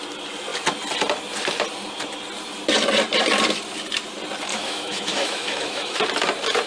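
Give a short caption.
Hands squeezing and handling wet, rinsed napa cabbage pieces: scattered squelching and crinkling, in short clusters.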